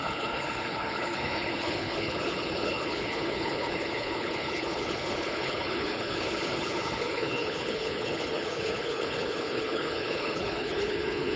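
Blow dryer running steadily, blowing on a miniature dachshund's fur as it is combed; it gets a little louder near the end.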